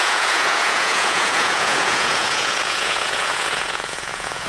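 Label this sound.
snail shells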